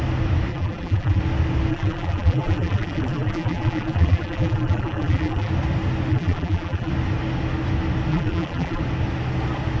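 Steady cabin noise of a jet airliner taxiing slowly: the engines' idle hum over a low rolling rumble, with a steady mid-pitched tone running through it.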